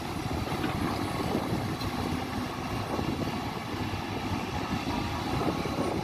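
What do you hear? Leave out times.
Diesel engine of a Hidromek HMK310 tracked excavator running at working revs as it digs and loads a dump truck.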